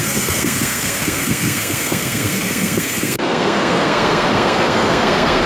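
Steady rush of a waterfall and creek. About halfway through it turns suddenly duller, losing its top hiss.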